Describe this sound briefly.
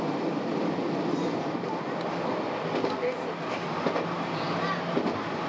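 JR West 223 series electric train running along the line, heard from the cab: a steady rolling rumble of wheels on rail.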